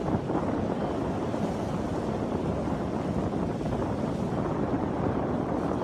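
Wind buffeting the microphone, a loud, steady low rumble that flutters constantly.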